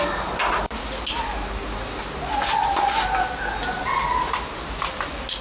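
A handful of sharp knocks and clicks, about six spread out, with short faint bird calls in between.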